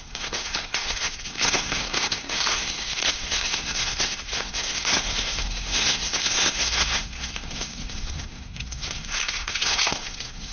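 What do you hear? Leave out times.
Thin clear plastic bag crinkling and crackling as hands open it and pull out a coiled shisha hose.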